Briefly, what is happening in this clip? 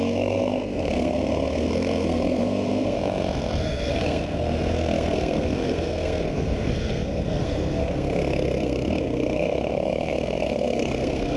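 Sport ATV engine running and revving up and down with the throttle, heard from on board while riding a dirt motocross track.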